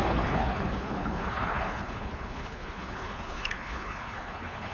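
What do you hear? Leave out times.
Steady low rumble of a distant engine that slowly fades away, with a few faint clicks from a caulk gun as silicone is dabbed on.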